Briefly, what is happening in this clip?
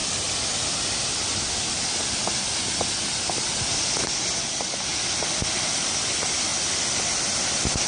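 Garden waterfall splashing into a pond: a steady rushing hiss that grows gradually louder, with a few faint ticks.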